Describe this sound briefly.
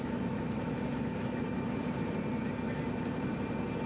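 Steady engine and road drone heard inside a vehicle's cab cruising at highway speed, with a constant low hum.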